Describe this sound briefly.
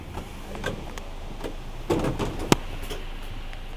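City bus pulling up at a stop.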